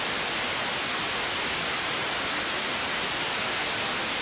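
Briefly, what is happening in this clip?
Loud, steady static hiss, the noise of an analog video link's audio channel carrying no sound.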